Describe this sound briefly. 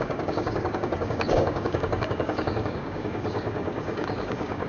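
Diesel engine of a river boat running with a fast, steady throb.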